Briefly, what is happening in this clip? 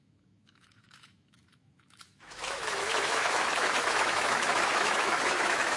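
Light clicks and knocks of small die-cast toy engines being handled and set onto plastic toy track.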